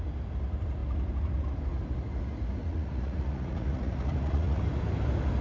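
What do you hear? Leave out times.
Class 37 diesel locomotive, with its English Electric V12 engine, approaching and passing close by.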